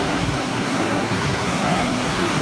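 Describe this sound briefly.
River water rushing over rocks and a low weir: a steady, even wash of water noise.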